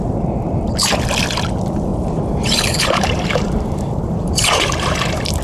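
Hooked redfish (red drum) thrashing at the water's surface: three splashes roughly a second and a half apart, over steady lapping water.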